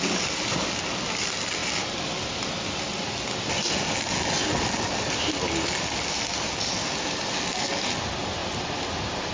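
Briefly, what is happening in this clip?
Lamb chops sizzling over charcoal on a wire grill, a steady hiss with surges of louder sizzle now and then.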